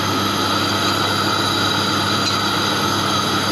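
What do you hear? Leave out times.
Steady kitchen background hum with an even hiss, broken only by a couple of faint ticks.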